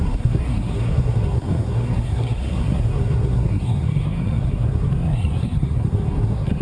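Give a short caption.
Car driving at a steady speed, heard from inside the cabin: a steady low engine and road rumble.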